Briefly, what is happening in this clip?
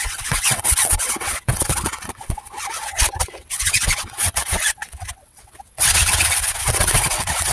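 A paper towel rubbed over a guinea pig cage's floor liner, wiping it clean in irregular scratchy strokes with short pauses.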